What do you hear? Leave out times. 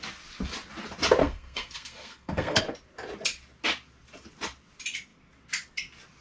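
Metal sockets and hand tools clinking and clattering in irregular knocks while a half-inch socket is picked out at a workbench.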